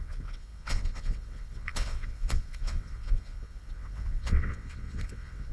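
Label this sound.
ice axe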